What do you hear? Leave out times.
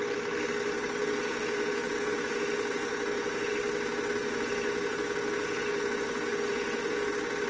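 A small motor running with a steady, unchanging hum and a strong fixed tone.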